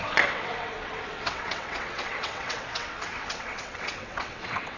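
Table tennis ball clicking off bats and table, the last two hits at the very start, then light, fairly regular clapping of about four claps a second.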